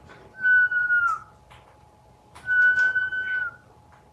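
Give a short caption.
Chattering lory crying.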